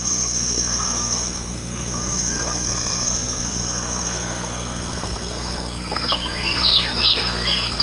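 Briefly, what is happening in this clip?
Night forest ambience: insects trilling in one steady high-pitched band, with a few short calls that rise and fall.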